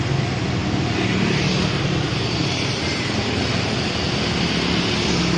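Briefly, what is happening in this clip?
Steady rumble of motor engines with a hiss, swelling a little now and then.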